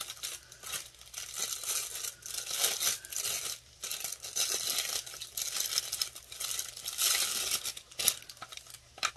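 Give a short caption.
Clear plastic shrink-wrap being torn and crinkled off a small cardboard lipstick box.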